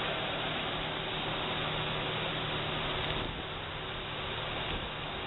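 Steady, loud engine roar with a low steady hum underneath, easing slightly a little over halfway through.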